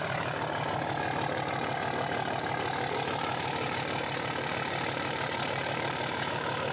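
Cummins 5.9-litre inline-six turbo diesel of a 2004 Dodge Ram 3500 idling steadily, heard close to its exhaust tip.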